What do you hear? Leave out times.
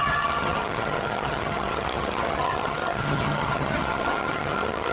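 Indistinct voices over a dense steady background noise, with a thin high steady tone running through it.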